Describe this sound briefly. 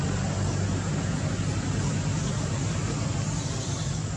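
A motor vehicle's engine running steadily: a low, even rumble under a constant hiss.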